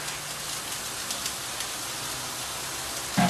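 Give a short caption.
Chopped onion and garlic sizzling in hot oil in a wok.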